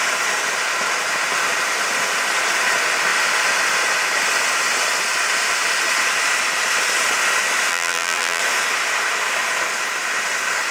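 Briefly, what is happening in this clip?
Ground firework fountain burning with a steady hiss of spraying sparks.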